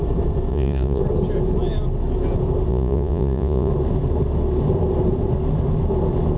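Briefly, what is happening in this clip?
Hawker 800SP business jet's twin turbofan engines at takeoff power, heard from inside the cockpit, over the rumble of the takeoff roll.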